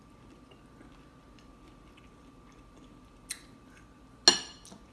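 Soft, faint chewing of a creamy mouthful of seafood and grits, with small mouth clicks. About three and a half seconds in comes a small tap, and a second later a sharp clink as the metal fork strikes the ceramic bowl.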